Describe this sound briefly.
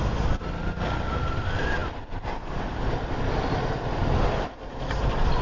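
Kawasaki Z400 parallel-twin being ridden under heavy wind buffeting on the helmet microphone.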